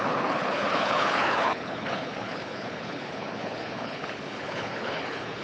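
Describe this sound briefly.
Large container ship passing close, a steady engine rumble and hum over the rush of its bow wave.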